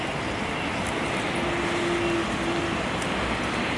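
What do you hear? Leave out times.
Steady city traffic noise: cars and vans passing on a busy multi-lane road, engines and tyres in a continuous din, with the murmur of people on the street.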